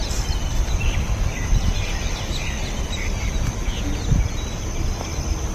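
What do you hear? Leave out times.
Outdoor ambience of assorted birds chirping and calling, over a steady high-pitched tone and a low rumble of handling noise on a phone's microphone.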